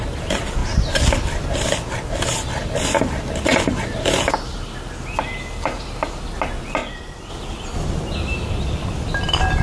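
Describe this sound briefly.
Chef's knife chopping an onion on a stone worktop.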